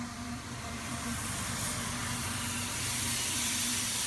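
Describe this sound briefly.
BNSF diesel locomotive air horn blowing for a grade crossing.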